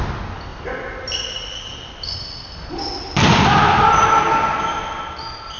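Volleyball being struck by hands during a rally in an echoing gym: several sharp slaps, the loudest about three seconds in, mixed with high, short squeaks of sneakers on the hardwood floor.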